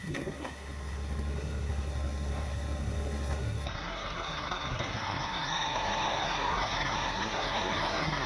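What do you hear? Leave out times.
Heavy trucks' diesel engines running.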